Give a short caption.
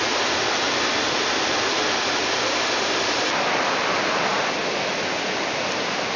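Steady rush of a swollen, fast-flowing river tumbling over a low weir as white water.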